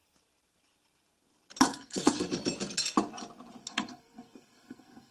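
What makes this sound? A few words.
drill guide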